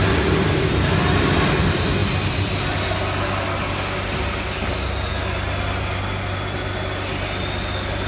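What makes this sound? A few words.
machine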